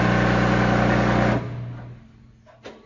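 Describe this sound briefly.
Zenith 1500 concrete block machine compacting a mould.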